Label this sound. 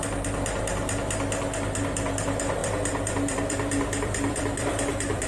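fan engine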